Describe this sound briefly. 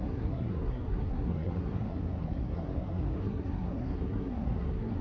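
Scania R580's V8 diesel engine and tyre noise heard inside the truck cab while cruising: a steady low drone.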